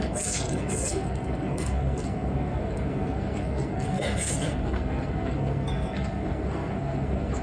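Spaghetti slurped into the mouth in a few short sucks, then chewing, with a fork clinking once against a ceramic plate about four seconds in. A steady low hum runs underneath.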